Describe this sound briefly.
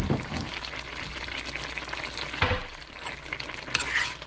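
A wok of chicken adobo sizzling as it simmers.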